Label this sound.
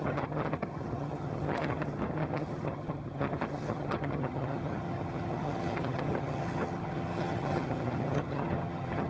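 boat engine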